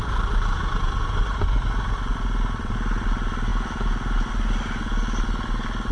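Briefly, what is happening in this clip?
Enduro dirt bike riding a rough forest trail, its engine rising and falling in pitch as the throttle opens and closes. Heavy wind rumble sits on the microphone.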